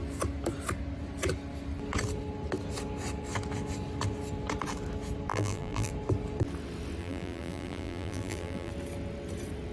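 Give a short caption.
Irregular sharp clicks and taps of a small steel trowel striking the plastic mask pattern and the edges of the sand-filled wooden flask as moulding sand is packed around the pattern.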